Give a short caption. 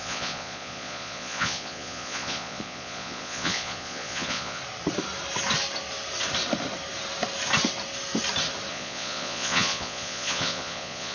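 Comadis C170T automatic tube filling machine running.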